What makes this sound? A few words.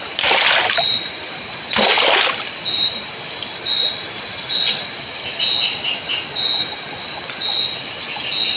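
insects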